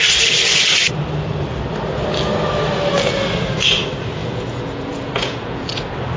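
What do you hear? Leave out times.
Bench drill press motor running steadily with a hum while a twist bit bores into a pine strip, the bit rubbing through the wood.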